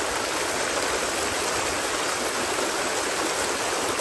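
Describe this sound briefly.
Stream water flowing in a steady, unbroken rush.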